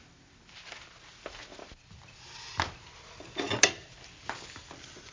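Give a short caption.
Light knocks and clinks of small hard objects being handled, about half a dozen.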